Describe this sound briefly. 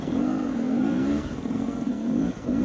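Off-road dirt bike engine ridden over a steep, rough woodland trail, its revs rising and falling constantly as the throttle is worked.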